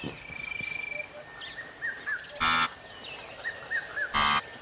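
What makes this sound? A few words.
wildebeest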